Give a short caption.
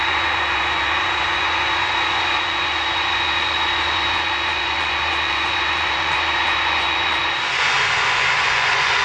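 Boeing 767-300ER freighter's GE CF6 turbofans running at taxi power: a steady jet rush with a high whine on top.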